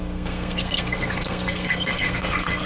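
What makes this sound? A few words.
water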